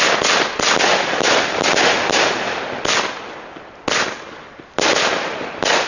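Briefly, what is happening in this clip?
Argento Cobalt firework battery firing.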